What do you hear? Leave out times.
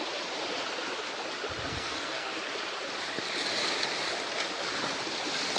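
Steady rushing of running water, like a small forest stream.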